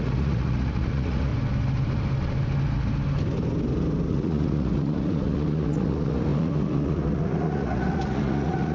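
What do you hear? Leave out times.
Go-kart engines running on the starting grid, a steady loud buzz.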